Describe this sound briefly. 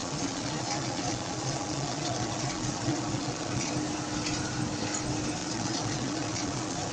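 Combine harvester working through standing wheat, heard from inside its cab: a loud, steady drone of engine and threshing machinery with a constant hum.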